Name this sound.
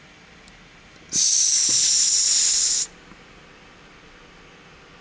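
breathing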